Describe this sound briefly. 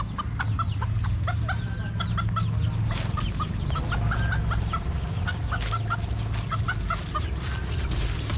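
A rooster clucking in quick, repeated short notes, the agitated calls of a bird being chased, over footsteps crunching on dry leaves.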